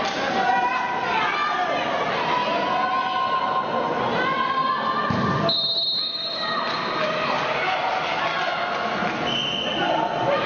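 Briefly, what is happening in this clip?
Shouting voices echoing in a large sports hall, the sound of coaches and spectators calling during a wrestling pin.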